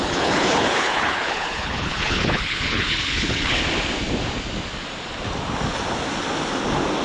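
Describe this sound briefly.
Strong wind buffeting the microphone with a heavy low rumble, over waves breaking on the shore.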